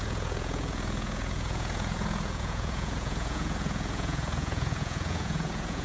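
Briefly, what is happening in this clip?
MV-22 Osprey tiltrotor hovering close overhead: loud, steady rotor and turboshaft engine noise.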